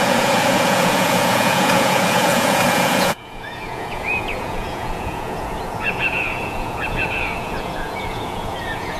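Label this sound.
birds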